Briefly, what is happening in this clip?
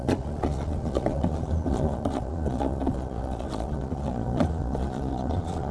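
Small plastic clicks and knocks as plastic fastening nuts are screwed on by hand to clamp a lawn scarifier's handle.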